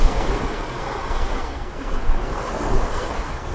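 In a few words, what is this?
waves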